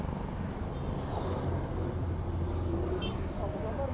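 Steady low engine rumble of a motorcycle idling, mixed with road traffic noise, swelling slightly about halfway through.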